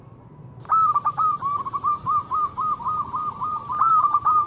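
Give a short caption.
Zebra dove (perkutut) cooing.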